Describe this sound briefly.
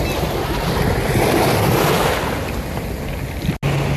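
Small waves breaking and washing up over a shingle beach of rounded pebbles, swelling and falling.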